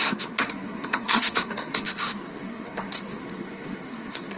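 Handling noise as a cordless drill and a drilled pine 2x4 are worked on a CNC router bed: sharp clicks, knocks and short scrapes, bunched in the first two and a half seconds and then sparse, over a steady low hum.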